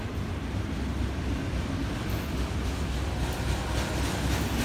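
Florida East Coast Railway freight train of autorack cars rolling past, with a steady rumble of steel wheels on rail. From about three and a half seconds in, quick rhythmic wheel clicks join the rumble.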